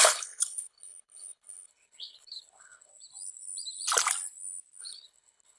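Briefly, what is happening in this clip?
Hands groping in shallow muddy water: three short wet squelches and splashes.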